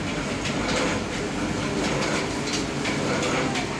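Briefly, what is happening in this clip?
Small screw-type mustard oil expeller running loaded while pressing mustard seed: a loud, steady mechanical hum with a constant irregular clatter of knocks and clicks.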